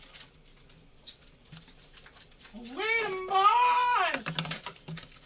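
A drawn-out wordless voice call, about two and a half seconds in and lasting under two seconds. Its pitch rises, then steps up and holds before it breaks off.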